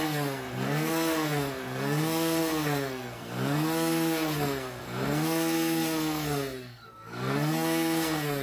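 BS6 motorcycle engine being revved in repeated throttle blips, about six times, its pitch rising and falling with each one. The revving blows condensation water out of the silencer.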